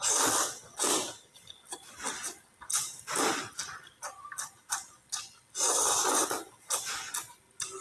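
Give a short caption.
A person eating: mouth sounds of chewing and slurping rice vermicelli.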